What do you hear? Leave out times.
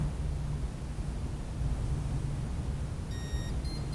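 Brushless ESC beeping through its motor in programming mode.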